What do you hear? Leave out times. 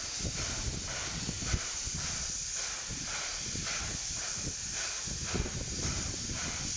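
SY-class 2-8-2 steam locomotive working hard as it pulls away with a long train of loaded coal wagons: an even beat of exhaust chuffs over loud, continuous steam hiss, with a low rumble at times.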